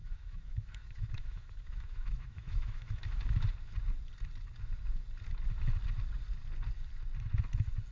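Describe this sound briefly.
Mountain bike riding fast down a dirt singletrack: gusting wind noise on the camera microphone over the rumble of the tyres on dirt. A few sharp clicks and rattles from the bike.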